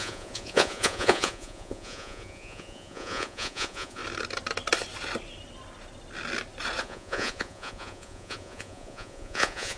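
Small scissors snipping through card stock: sharp snips and the scrape of the blades through the paper, in several short runs with pauses between them.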